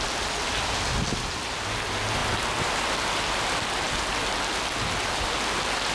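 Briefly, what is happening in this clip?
Heavy rain pouring steadily onto a paved street and rooftops, a dense even hiss.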